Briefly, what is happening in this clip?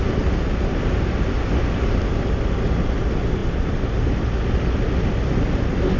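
Steady wind rush with engine and tyre drone from a 2016 BMW R1200RS motorcycle cruising at road speed on a coarse chip-seal surface, even and unbroken throughout.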